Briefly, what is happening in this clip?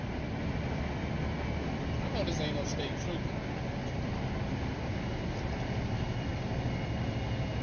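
Steady low engine and road rumble inside a semi-truck cab cruising at highway speed.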